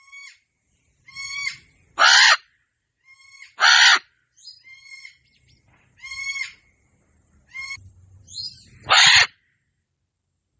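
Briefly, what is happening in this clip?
Sulphur-crested cockatoos calling.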